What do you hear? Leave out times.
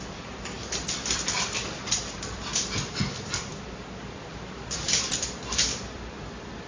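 A small dog's claws clicking and scrabbling on a hard floor in short flurries.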